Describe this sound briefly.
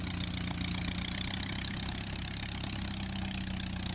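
A de Havilland Tiger Moth biplane's piston engine running on the ground with its propeller turning. It makes a steady, even drone over a hiss.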